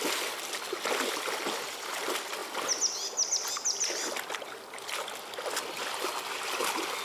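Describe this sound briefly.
Weimaraner splashing and wading in a shallow river as it lunges at fish, the water sloshing in uneven bursts.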